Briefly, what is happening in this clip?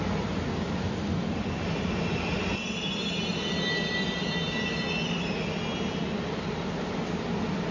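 Korail electric commuter train at a station platform: a steady low rumble.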